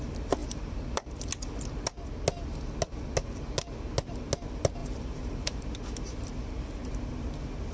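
Sharp, irregular plastic clicks and snaps as the PCV valve cover on a BMW N13 engine's valve cover is pressed down and its clips are seated, over a steady low hum.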